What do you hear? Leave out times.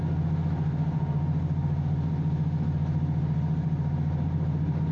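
Cabin noise inside a diesel multiple unit running steadily along the line: a constant low drone from the underfloor engine and wheels on the rails, with a faint steady tone above it.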